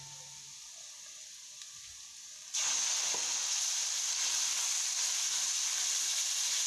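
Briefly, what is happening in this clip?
Butter, garlic and onion sizzling in a hot stainless steel pan, with a wooden spatula stirring and knocking against the pan many times.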